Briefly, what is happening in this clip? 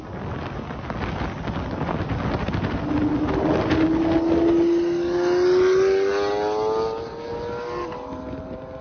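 Lamborghini supercar engines and road noise as the rally cars drive past.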